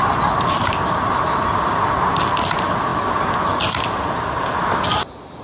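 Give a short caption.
Knife chopping on a wooden cutting board, a run of sharp taps.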